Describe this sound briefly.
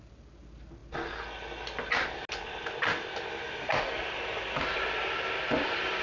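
Fidget spinners flicked into spin one after another on a tabletop.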